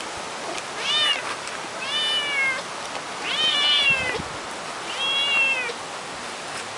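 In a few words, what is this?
kitten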